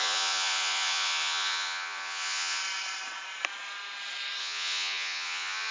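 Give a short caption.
The small motor and propeller of an RC model paramotor whining steadily in flight.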